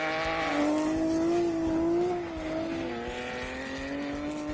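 Race-car engine sound: a steady pitched drone that wavers slightly and dips a little about three seconds in.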